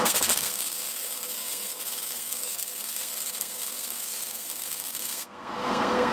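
MIG welder running a weld bead along the edge of a steel square-tube end cap: a steady hiss of the arc for about five seconds that cuts off suddenly near the end.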